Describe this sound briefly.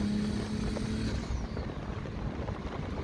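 Turbocharged BMW M50B30 inline-six in an E30, heard from inside the cabin, pulling up through the gears: the engine note rises.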